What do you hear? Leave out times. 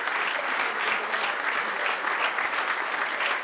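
A roomful of people applauding, many hands clapping at once in a steady, sustained ovation.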